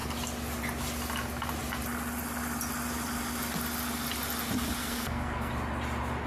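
Sparkling water poured from a plastic bottle into a glass pitcher of fruit syrup, with faint fizzing and small ticks of bubbles over a steady low hum. About five seconds in the pouring cuts away and only the hum goes on.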